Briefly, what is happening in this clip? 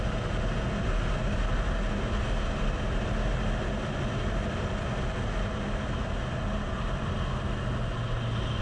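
Yamaha MT-09's three-cylinder engine running hard at speed, heard under heavy wind noise on the bike-mounted camera's microphone.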